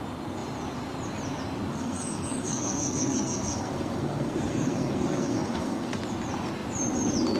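Small woodland birds singing: short high chirps, falling notes and a quick trill. Under them, footsteps shuffle through dry leaf litter and grow louder near the end.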